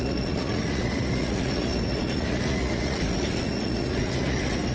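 Several belt-conveyor bag truck loaders running at once: a steady mechanical rumble of belts travelling over rollers, with a thin high whine over it.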